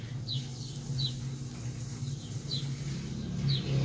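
A small bird chirping faintly: short single high notes, each falling slightly in pitch, about one a second, over a low steady hum.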